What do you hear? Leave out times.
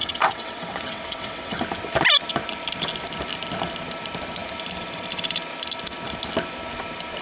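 Irregular small clicks and taps of hands and a small screwdriver handling the plastic case of a FrSky Taranis X9D radio transmitter as it is opened.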